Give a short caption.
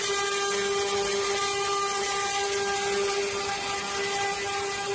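8-head CNC wood-carving router running, its spindles giving a steady high whine over the continuous hiss of the bits cutting relief carvings into wooden panels.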